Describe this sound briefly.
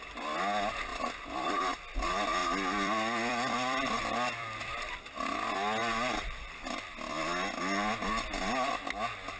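Dirt bike engine under race riding, revving up and dropping back again and again as the rider accelerates, shifts and brakes along a rough trail.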